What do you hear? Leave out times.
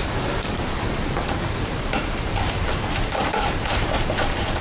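Scattered light metal clicks and taps as a screwdriver and the speedometer drive cable end are worked into the speedometer drive at a motorcycle's front wheel hub. The clicks come irregularly.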